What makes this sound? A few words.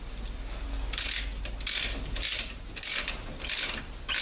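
ratchet wrench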